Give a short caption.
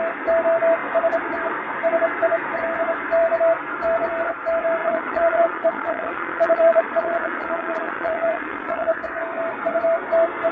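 Morse code sent by hand on a telegraph key: a single steady tone keyed in dots and dashes, spelling out a plain-language English telegram, buried in hiss with shortwave-style noise and fading. The key's contacts click faintly with each element.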